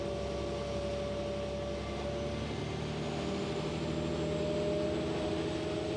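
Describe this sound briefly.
KiHa 120 diesel railcar running up a mountain grade, its engine and wheels on the rails heard from inside the car. The engine note rises slowly under load.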